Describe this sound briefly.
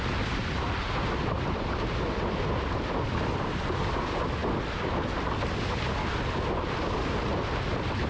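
Steady, loud wind buffeting on an action camera's microphone over the rush and splash of water from a windsurf board planing fast, close to the water.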